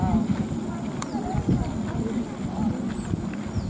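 Footsteps of a group of people walking along a dirt track, an irregular patter of many feet, with voices talking among them. A thin steady high tone sits underneath.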